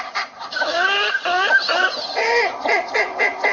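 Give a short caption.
Northern shoveler ducks calling.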